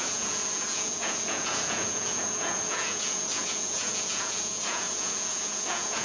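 Steady machinery noise with a constant high-pitched whine, broken by irregular short hissing bursts.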